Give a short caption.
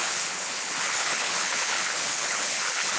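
Skis hissing and scraping over snow during a downhill run, with wind rushing over the microphone.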